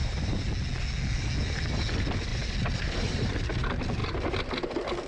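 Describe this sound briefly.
Mountain bike descending a rough technical trail at speed: wind rumbling on the microphone over the noise of tyres on dirt and rock.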